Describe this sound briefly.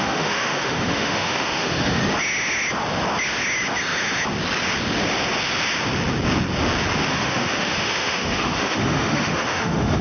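Freefall wind blasting the skydiver's camera microphone: a loud, rumbling rush that swells and eases as the body turns in the airflow.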